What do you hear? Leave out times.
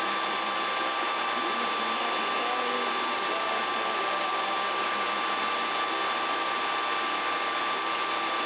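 8mm film projector running steadily, its motor and film-advance mechanism making an even mechanical whir with a few fixed tones.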